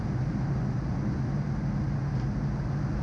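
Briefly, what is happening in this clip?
Steady in-flight cabin drone of a Boeing 787-9, a low engine hum under an even rush of airflow, picked up by a camera stuck to the cabin window. It does not rise or fall.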